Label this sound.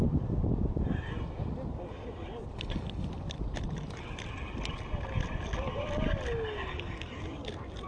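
wind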